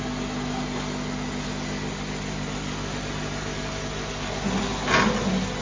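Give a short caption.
Automatic nylon cable tie tying machine running with a steady hum.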